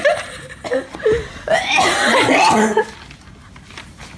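A girl coughing in several bursts over the first three seconds, the longest about two seconds in.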